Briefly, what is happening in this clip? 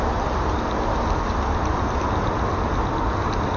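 Wind buffeting the microphone.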